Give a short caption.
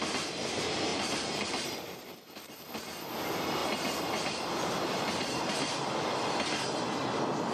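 Container freight train of Koki flat wagons passing close by at speed: a steady, loud rumble and clatter of steel wheels on the rails.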